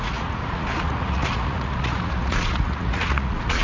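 Footsteps of a person walking on gravel, a few faint crunches over a steady low rumble and hiss.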